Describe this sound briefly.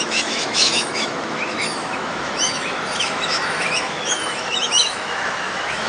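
A flock of rainbow lorikeets calling.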